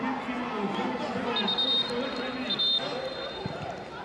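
A referee's whistle blown twice, two short shrill blasts about a second apart, over people talking.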